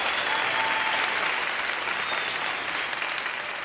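Theatre audience of children and adults applauding, the applause slowly dying down.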